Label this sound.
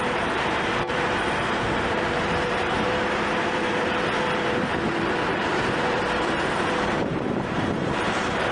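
subway train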